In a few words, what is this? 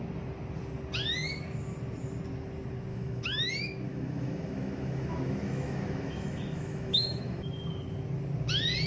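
canary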